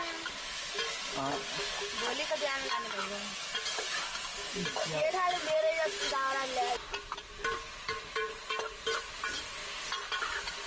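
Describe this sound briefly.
A metal ladle stirring and scraping food in a pot over an open wood fire, with sizzling and many short clicks and ticks.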